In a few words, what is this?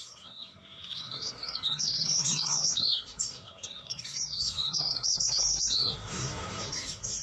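warbler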